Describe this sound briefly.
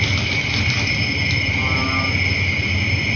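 A steady, high-pitched chorus of night insects.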